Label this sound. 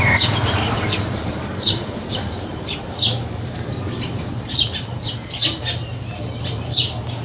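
bird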